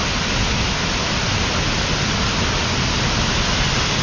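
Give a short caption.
Waterfall: a steady, loud rush of falling water.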